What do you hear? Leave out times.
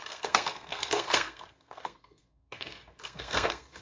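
Clear plastic blister packaging crinkling and crackling as it is handled and pulled apart, in runs of rapid clicks with a few short pauses.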